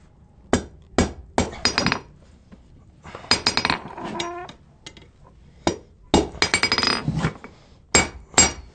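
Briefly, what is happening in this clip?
Blacksmith's hand hammer striking red-hot iron on a steel anvil, bending the bar down over the anvil's edge.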